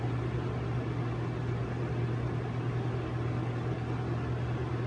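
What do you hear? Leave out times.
Steady low hum with a faint hiss over it, unchanging room tone of a running household machine.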